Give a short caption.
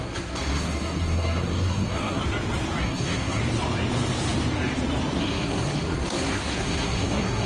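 A London Underground 1972 tube stock train pulling away from the platform.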